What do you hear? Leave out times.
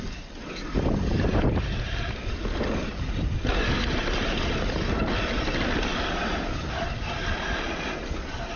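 Wind on the microphone and mountain-bike tyres rolling over a dirt trail on a fast descent, with frequent sharp clatters from the bike over bumps.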